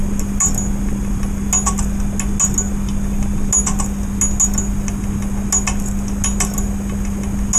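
Light ticking of a home-built Hipps-toggle electric pendulum rig, about one tick a second with some ticks doubled, over a steady low hum.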